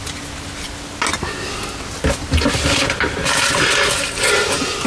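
Light clicks and knocks of a plastic model aircraft fuselage being handled and lifted off a cutting mat: one sharp click about a second in, then a cluster of small plastic clicks in the middle.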